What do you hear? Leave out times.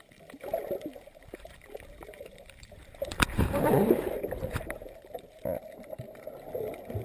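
Muffled underwater sound from a camera in a waterproof housing moving through seawater: a wavering gurgle and rush of water.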